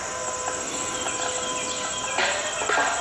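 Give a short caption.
Crickets trilling steadily in the evening, with a faint steady hum from the solar tracker's linear actuators tilting the panel racks, and a few soft clicks.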